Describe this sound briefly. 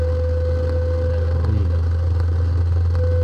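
Industrial noise drone: a loud, steady low hum with a thin held tone above it and faint scattered clicks.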